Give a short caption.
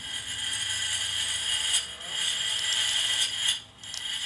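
Machinery running.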